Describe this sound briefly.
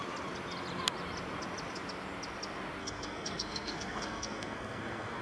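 Outdoor ambience: a steady background hum with small birds chirping again and again and a few honking bird calls.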